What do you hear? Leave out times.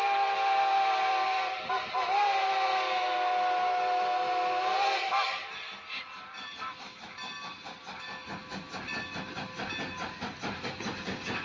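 Steam locomotive No. 90, a 2-10-0, blowing its steam whistle in a long blast of several tones at once.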